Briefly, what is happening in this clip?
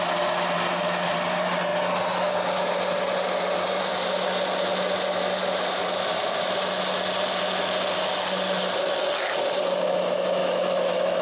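Hand-held immersion blender running without a break in a tall plastic beaker, emulsifying egg, oil, anchovy, lemon and mustard into a creamy Caesar dressing. A steady motor whine with the blade churning the liquid, its tone shifting a little now and then as the blender is worked in the beaker.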